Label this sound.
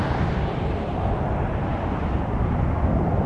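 jet aircraft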